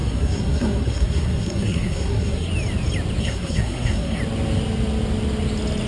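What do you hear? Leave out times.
Electric motor and propeller of a small RC P-51D Mustang warbird.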